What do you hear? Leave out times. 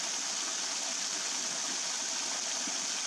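Small waterfall: thin streams of water falling from a rock overhang and splashing into a shallow pool below, a steady, hiss-like rush of falling water.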